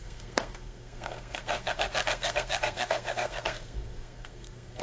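A pencil scraped rapidly back and forth against a sealed cardboard box, trying to cut it open, in a quick run of strokes that stops near the end. There is a sharp click about half a second in.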